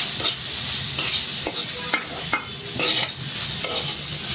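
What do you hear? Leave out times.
Potatoes sizzling in hot mustard oil with fried onion and green chilli in a wok, while a metal spatula mashes and stirs them, scraping and knocking against the pan at irregular moments.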